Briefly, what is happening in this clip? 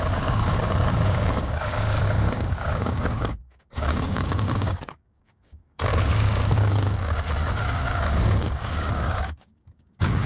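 Mastercraft cordless reciprocating saw running flat out, its blade sawing through dense hardwood pallet boards. It cuts off abruptly several times and starts again.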